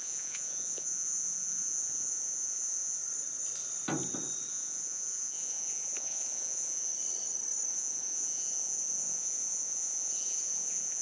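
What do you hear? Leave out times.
Steady, high-pitched chorus of rainforest insects, holding two pitches without a break.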